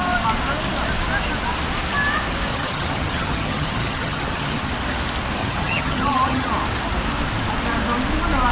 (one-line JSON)
{"title": "Pamplona, Navarra, España - afeternoon in the middle of the Ciudadela", "date": "2016-08-12 13:16:00", "description": "Ciudadela's Park. TASCAM DR-40", "latitude": "42.81", "longitude": "-1.65", "altitude": "450", "timezone": "Europe/Madrid"}